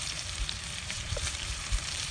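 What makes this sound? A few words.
stir-fry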